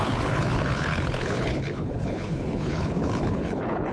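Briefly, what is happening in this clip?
Distant motocross bikes' engines running on the track, under steady wind buffeting the microphone.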